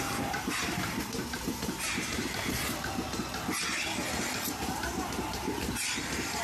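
Milking parlour machinery running with a steady, fast-pulsing mechanical rumble. Several short, sharp hisses of air cut in every second or so as teat cups are put on the cows' teats.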